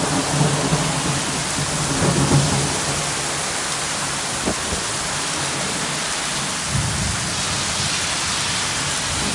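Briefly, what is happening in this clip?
Heavy rain pouring down steadily.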